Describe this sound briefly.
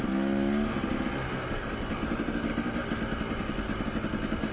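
Husqvarna dirt bike's single-cylinder engine revving up and down over and over in short throttle bursts.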